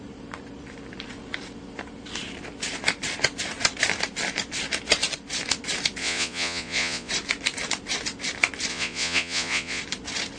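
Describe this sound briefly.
US dollar bills flicked one at a time by the thumb while counting a stack of banknotes.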